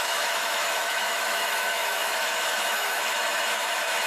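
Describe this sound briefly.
Benchtop drill press running, its 5/32-inch bit drilling down through a wooden block. A few light clicks of the chuck and bit being handled come first.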